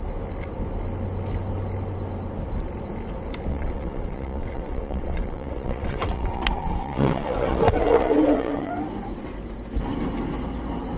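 Car engine and tyre noise from inside a moving car's cabin, picked up by a dashcam. About seven seconds in there are a couple of sharp knocks, then a brief louder passage with a pitched sound.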